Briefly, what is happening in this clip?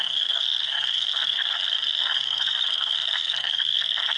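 A dense spring frog chorus of overlapping calls that never breaks. High rising peeps of spring peepers stand out on top, over a thick layer of lower clucking and trilling from wood frogs and chorus frogs.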